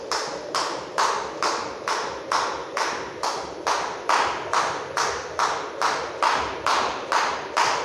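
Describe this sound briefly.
A skipping rope striking a padded floor mat as a man jumps, with his feet landing.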